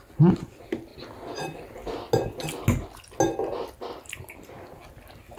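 Cutlery clinking against plates and bowls during a meal, a handful of light, scattered knocks and clinks.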